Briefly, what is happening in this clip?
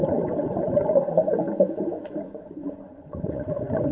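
Scuba regulator exhaust bubbles rumbling underwater.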